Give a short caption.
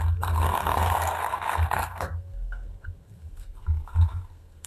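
Mechanical pencil lead scratching on paper in long sketching strokes, in three stretches with short pauses between, close and loud with a low rumble beneath the strokes.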